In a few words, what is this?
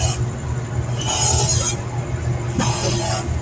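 hand handling gearbox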